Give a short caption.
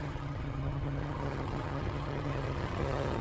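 Motor scooter's small engine running as it is ridden along a road, its tone rising and falling with changes in speed over a steady low rumble.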